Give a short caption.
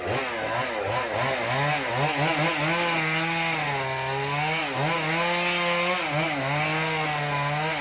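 Two-stroke chainsaw running and cutting into a tree trunk, its engine pitch repeatedly dropping and rising as the chain bites and is eased off.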